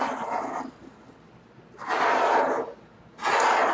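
Pencil drawn along the edge of a plastic drafting triangle on paper, three scratchy strokes each just under a second long, laying down a medium-weight line point to point.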